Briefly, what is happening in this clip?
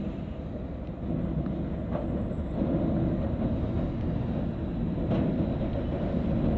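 Diesel shunting locomotive running steadily as it hauls a freight wagon slowly along the track, with a low engine hum.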